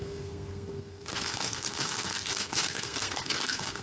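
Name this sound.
plastic bag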